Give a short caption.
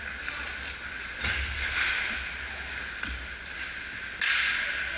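Ice hockey play in a rink: skates scraping and hissing on the ice in swells, with sharp clacks of stick and puck.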